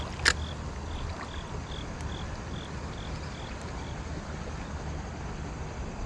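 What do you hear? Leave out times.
Spinning-reel cast and retrieve beside a flowing creek.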